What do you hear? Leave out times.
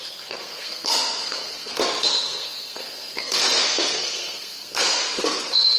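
Badminton rally: rackets striking the shuttlecock about a dozen times at uneven intervals, each sharp hit echoing in a large sports hall, with short squeaks of shoes on the court floor.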